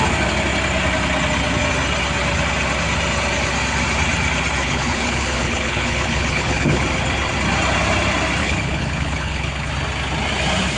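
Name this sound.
dump truck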